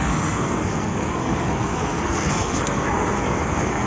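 Steady wash of sea surf, mixed with wind noise on the microphone.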